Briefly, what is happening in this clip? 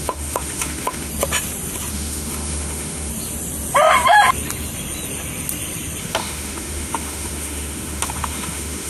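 Steel cleaver chopping on a wooden chopping block.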